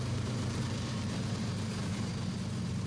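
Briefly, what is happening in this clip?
Freight locomotives, a Norfolk Southern SD60I leading two BNSF ES44s, passing loud and close with a bell ringing repeatedly.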